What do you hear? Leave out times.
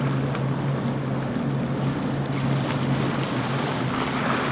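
Motorboat running at speed offshore: a steady low engine drone under the wash of the hull through the waves and wind noise on the microphone.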